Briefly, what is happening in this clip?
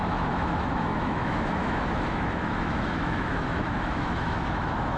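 Keeway Superlight 125 cruiser motorbike riding at steady road speed: the engine runs evenly under a steady rush of wind and road noise, shifting slightly in pitch along the way.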